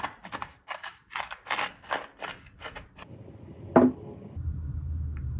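A hand-turned salt grinder being twisted, about a dozen quick grinding strokes over three seconds, then one sharp knock as it is set down on the wooden table.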